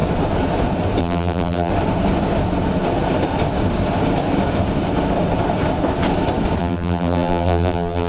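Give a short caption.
Sangi Railway Hokusei Line 270-series narrow-gauge electric train running steadily along the track at an even speed.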